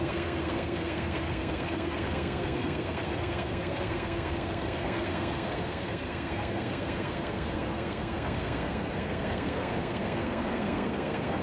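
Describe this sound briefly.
Freight cars of a manifest train rolling past: a steady rumble with wheels clicking over the rail joints.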